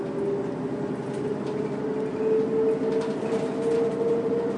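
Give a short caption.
Mercedes-Benz O405 city bus with its OM447H six-cylinder diesel and ZF 4HP500 automatic under way, a drivetrain whine rising steadily in pitch as it gathers speed.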